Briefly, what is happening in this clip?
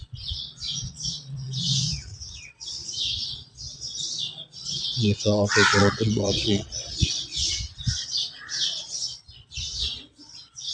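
Many small birds chirping continuously in quick, high-pitched calls.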